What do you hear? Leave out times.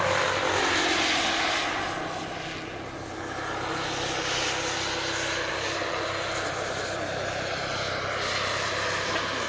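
Scale radio-controlled AS350 Écureuil model helicopter flying, its motor and rotor whine sliding down and back up in pitch several times as it passes to and fro.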